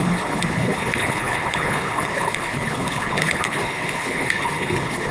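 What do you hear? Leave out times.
Underwater sound on a diver's camera during a scuba dive.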